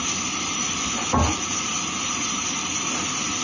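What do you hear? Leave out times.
Large sawmill band saw running with a steady hiss as timber boards are fed through it.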